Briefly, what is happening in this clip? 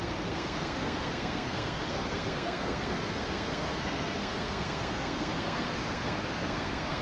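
Steady, even rush of a waterfall in flood, a heavy volume of water pouring over the falls.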